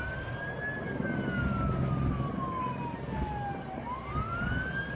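Emergency vehicle siren in a slow wail. The pitch rises quickly, then falls slowly over about three seconds, and starts rising again about three-quarters of the way through. A steady low rumble runs underneath.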